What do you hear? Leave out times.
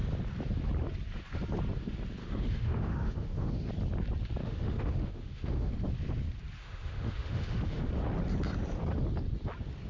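Wind buffeting the camera microphone: a low, uneven noise that swells and drops in gusts.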